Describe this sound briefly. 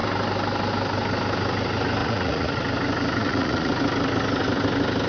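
Mahindra tractor's diesel engine idling steadily, heard close up.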